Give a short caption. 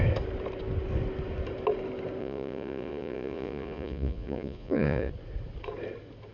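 Kawasaki KLR650 single-cylinder dual-sport motorcycle working through a muddy rut: a steady engine note with a few short loud surges that drop in pitch, along with knocks and thumps.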